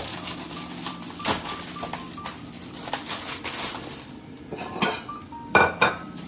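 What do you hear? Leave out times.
Dishes and cutlery being handled in a kitchen, with clinks and knocks throughout.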